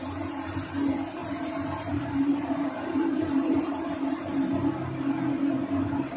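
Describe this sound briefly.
Paint spray gun hissing in two bursts.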